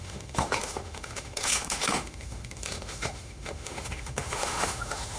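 A fitness band's cardboard box sleeve and clear plastic tray scraping and rustling as they are slid apart by hand, with a few sharp clicks and scrapes, the loudest about two seconds in.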